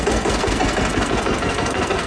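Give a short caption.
Eicher 242 tractor's diesel engine running with an even, rapid beat of firing pulses.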